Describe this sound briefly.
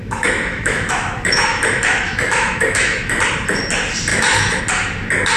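Table tennis rally.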